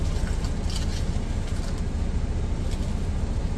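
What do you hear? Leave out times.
Steady low engine rumble inside a truck cab.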